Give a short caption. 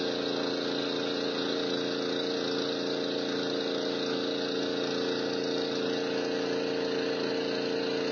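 Hitachi mini excavator's diesel engine running steadily while its boom and bucket are worked by remote control.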